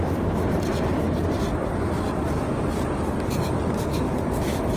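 Close rustling and scratching of a shirt sleeve and hand rubbing as a spinning fishing reel is handled, with small irregular clicks and scrapes, over a steady low background rumble.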